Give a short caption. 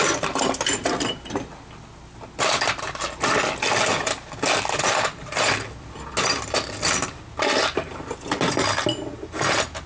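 Steel transmission parts clinking and rattling as they are handled and set down, many separate sharp metallic clicks with short pauses between them.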